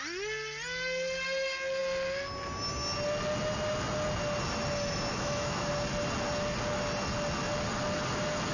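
Twin SunnySky 2212 Kv1100 brushless electric motors of a Sonicmodell Binary RC plane spooling up for takeoff, their whine rising in steps over about three seconds. They then hold a steady high whine with a loud rush of air across the onboard camera's microphone as the plane climbs out.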